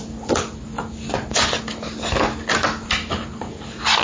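Hardcover picture book being handled and opened: a string of faint paper rustles and soft taps as the cover and endpapers are turned, with a longer, louder rustle near the end.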